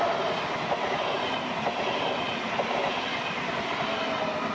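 Stadler KISS double-deck electric multiple unit passing at speed close by: a steady rush of wheels on rail, with a few sharp clicks and faint whines falling slightly in pitch.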